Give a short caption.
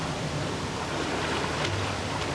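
Fast-flowing river water rushing through choppy shallows beside a concrete wall, a steady, even rush.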